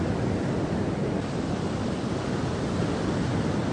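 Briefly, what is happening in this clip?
Surf breaking and washing up a sandy beach, mixed with wind buffeting the microphone.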